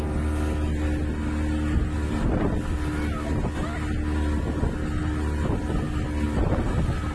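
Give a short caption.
Speedboat's engine running steadily at speed, with water rushing and splashing along the hull and wind on the microphone.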